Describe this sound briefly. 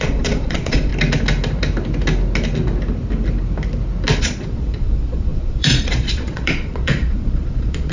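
Screwdriver turning and tightening the terminal screws on a wall dimmer switch: a faint run of small clicks and ticks.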